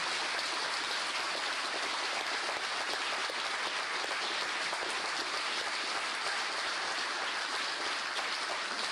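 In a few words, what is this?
audience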